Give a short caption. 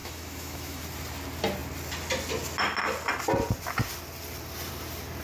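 Ceramic plates clinking against a large aluminium pot as meat and vegetables are tipped in, and glass noodles being tossed by gloved hands: a scattered string of short clinks and knocks.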